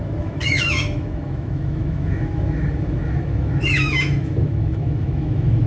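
A female rose-ringed (Indian ringneck) parakeet gives two short, harsh squawks about three seconds apart, with a fainter call near the end, over a steady low background hum.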